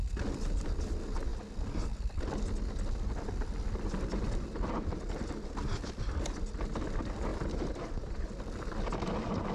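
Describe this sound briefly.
Mountain bike ridden at speed down a dirt and rock trail: steady rumbling tyre and wind noise on the bike-mounted camera, with frequent sharp knocks and rattles from the bike over bumps and roots.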